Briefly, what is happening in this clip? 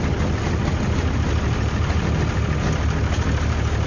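A heavy engine running steadily in an enclosed shed.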